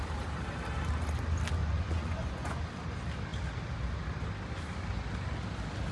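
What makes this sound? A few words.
vehicle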